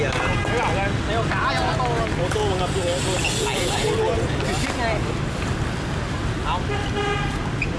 SKATER IN VIETNAM, RECORDING WITH ZOOM H624
France métropolitaine, France, 19 October